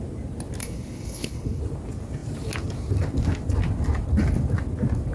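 Light, irregular taps and ticks of a man and a dog walking across a wooden deck, with one sharp click a little under three seconds in, over a steady low rumble.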